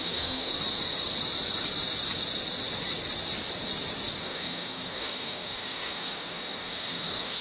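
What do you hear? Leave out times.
Rainforest insect chorus.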